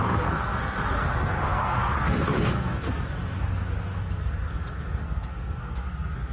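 Diesel road-switcher locomotive running at low throttle as it creeps around a curve pulling hopper cars, with a steady low rumble. There are two brief, louder bursts of noise, one at the start and one about two seconds in, and faint ticks in the middle.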